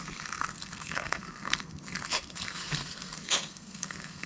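Just-boiled water poured from a double-walled stainless steel water bottle onto dry rolled oats in a metal bowl, with faint scattered crackling and rustling.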